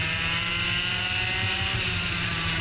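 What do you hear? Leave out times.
Racing kart engine heard from onboard, running hard.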